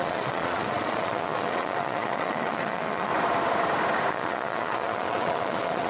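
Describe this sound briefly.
Steady open-air meadow ambience: an even rushing noise with a faint steady hum underneath and no distinct events.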